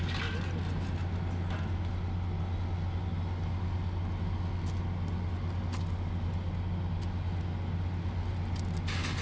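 Diesel engine of a standing train idling, a steady low drone that does not change, with a few faint clicks over it.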